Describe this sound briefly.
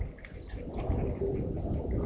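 Waterhole ambience.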